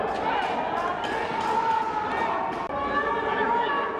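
Footballers shouting and calling out to one another on the pitch, with several short sharp thuds among the voices.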